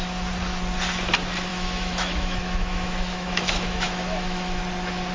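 Truck-mounted concrete mixer pump running: a steady engine drone with a constant hum, broken by a few sharp knocks.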